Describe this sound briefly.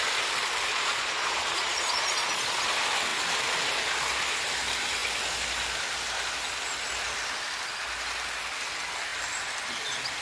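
00-scale model train rolling along garden track.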